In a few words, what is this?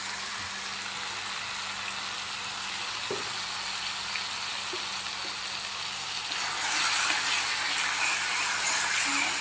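frying food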